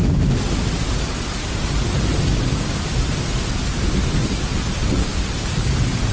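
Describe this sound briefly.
Thunderstorm: steady rain hissing throughout, with rolling thunder.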